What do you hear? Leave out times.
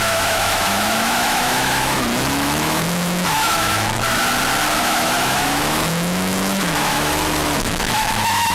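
Drift car engine heard loud from inside the cabin, revving up and falling back again and again under throttle and gear changes. Long stretches of tire squeal run through it as the car slides through the corners.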